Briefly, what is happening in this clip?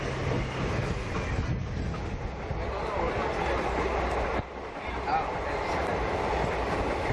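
Passenger train running at speed, heard from an open coach doorway: a loud, steady rumble of wheels on rail with the clickety-clack of the wheels over rail joints and points.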